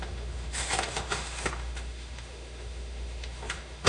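Plastic bag of shredded cheese crinkling in the hand as cheese is sprinkled into a frying pan, with a cluster of light crackles about a second in and a single sharp knock near the end, over a low steady hum.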